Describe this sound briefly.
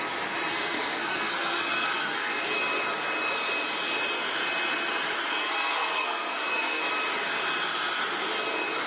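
Eufy S11 Infinity cordless stick vacuum running steadily on full power, with a constant high whine, sucking up cat litter from a hard floor.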